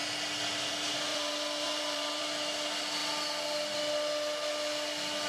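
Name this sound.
CNC router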